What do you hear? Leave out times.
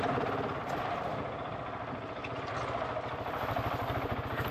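GasGas ES700's single-cylinder four-stroke engine running under a riding throttle, the level rising and falling.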